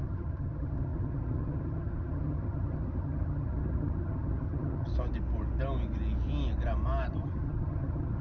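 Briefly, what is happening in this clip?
Steady engine and tyre rumble heard from inside the cabin of a vehicle cruising along a road.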